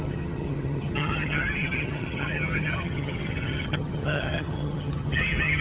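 A small helicopter flying low, heard from inside a vehicle as a steady low rumble. Indistinct voices come and go over it from about half a second in.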